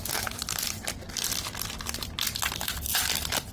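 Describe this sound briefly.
Foil wrapper of a Select AFL Footy Stars 2024 trading-card pack being crinkled and torn open by hand.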